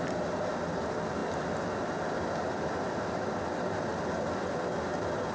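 Steady, unbroken rushing hiss of a working kitchen around a large stockpot of honey-braised chicken drumsticks steaming on the stove.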